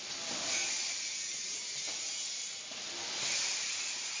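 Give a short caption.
Automatic cartoning machine running: a steady mechanical hiss with irregular clicks and knocks from its moving parts.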